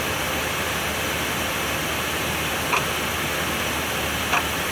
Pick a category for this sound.
Sound effects > Objects / House appliances